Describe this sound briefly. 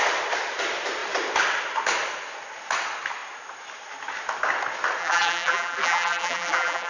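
Table tennis ball clicking off the rubber of the paddles and bouncing on the table during doubles rallies.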